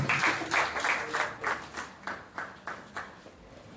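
Applause from a small audience: many people clapping at once, dense at first, then thinning to a few scattered claps that die out shortly before the end.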